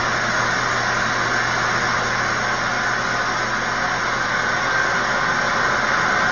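Steady hiss with a faint low hum.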